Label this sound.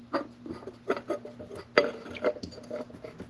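ratchet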